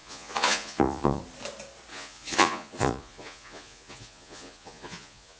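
Plates and cutlery clinking and knocking against each other and the table as dishes are set down, in several separate clatters.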